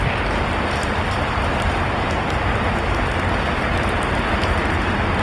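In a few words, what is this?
background noise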